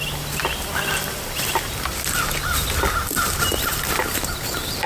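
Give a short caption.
Forest ambience of wild birds: short high chirps.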